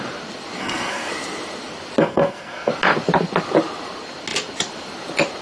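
Sharp metallic clicks and taps as a stainless Ruger SP101 revolver's frame and trigger guard housing are handled and a small screwdriver is picked up and set to pry the housing loose on a wooden workbench. There are about ten separate clicks, starting about two seconds in, the loudest near two and three seconds in.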